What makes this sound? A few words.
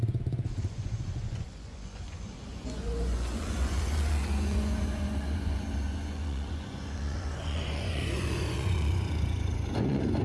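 train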